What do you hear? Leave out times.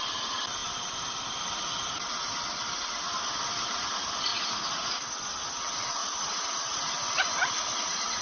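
Band saw running and cutting through a pine board: a steady high whine with a hiss of the blade in the wood.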